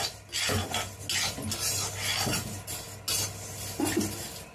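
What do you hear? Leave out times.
A steel spoon stirring and scraping split moong dal around a black kadai as the dal is dry-roasted, in a string of irregular scrapes with the grains rustling against the pan.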